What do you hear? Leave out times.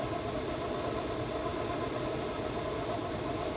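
A steady engine-like hum, as of a motor running at idle.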